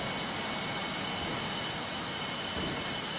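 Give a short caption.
Jet engine running under thrust.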